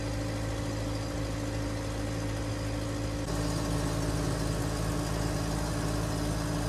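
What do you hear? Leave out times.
An engine running steadily at close range with an even hum.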